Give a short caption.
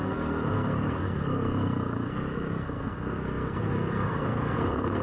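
KTM 450 EXC's single-cylinder four-stroke enduro engine running under constantly changing throttle off-road.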